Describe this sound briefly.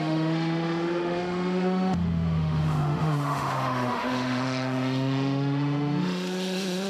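Hyundai GT300 race cars (Genesis Coupe 3.8 naturally aspirated and Veloster N 2.0 turbo) running hard on track. The engine notes climb steadily and drop back at each upshift, several times over.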